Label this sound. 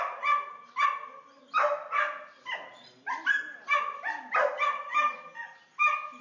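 dog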